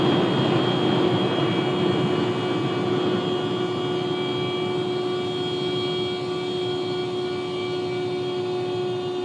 Ave, Queens, NY, USA - Unintentional Horn-Drone Performance
The sound of a car's horn parked nearby. The horn sounded for at least 3 to 4 hours, waking up the surrounding neighborhood.
United States, March 2022